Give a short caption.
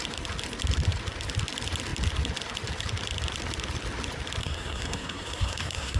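Bicycle rolling along a rough dirt-and-gravel field track: an uneven low rumble with quick, irregular clicking and rattling from the tyres and bike over the surface.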